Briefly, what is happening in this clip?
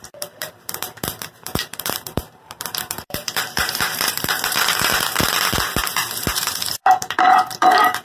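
Mustard seeds crackling and popping in hot oil in a non-stick pan, the pops starting sparse and building to a dense crackle, with curry leaves spitting.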